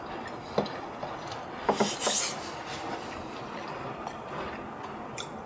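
Metal spoons scraping and clinking against ceramic bowls as people eat, with a few sharp clinks, the loudest about two seconds in.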